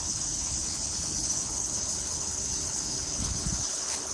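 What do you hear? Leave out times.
Insects droning steadily in a high-pitched band, with a few soft low thumps.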